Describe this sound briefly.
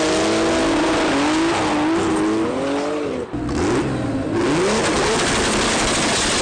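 Drift cars' engines revving hard, their pitch rising and falling as the throttle is worked through a slide, with tire squeal.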